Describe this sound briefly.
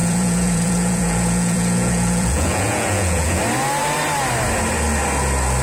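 BMW N55 inline-six engine idling steadily, heard at its front accessory belt drive, where the worn belt tensioner is shaking side to side.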